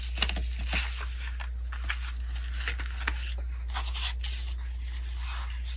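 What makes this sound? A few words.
paper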